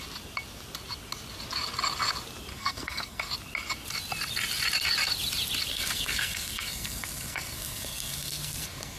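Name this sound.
clicks, birds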